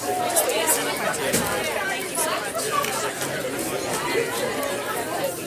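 Background chatter of several voices, none of it clear enough to transcribe, with a few brief clicks or knocks.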